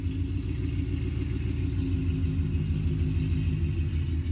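2018 Ford Mustang GT's 5.0-litre V8 exhaust rumbling steadily at a low idle as the car reverses slowly.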